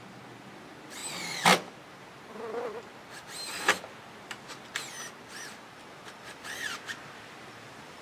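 A cordless drill driving screws through sheet aluminum into the camper's wooden wall in several short bursts, its motor pitch sliding as the load changes, with a few sharp clicks, two of them loud.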